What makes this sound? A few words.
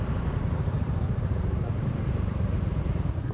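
motorcycle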